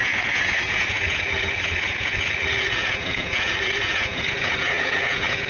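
Battery-powered toy Thomas engine running along plastic track, its small electric motor and gears whirring steadily, with a few light clicks.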